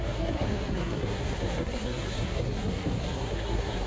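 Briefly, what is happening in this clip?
Steady wind rush buffeting a bike-mounted camera's microphone while riding at speed in a pack of road cyclists.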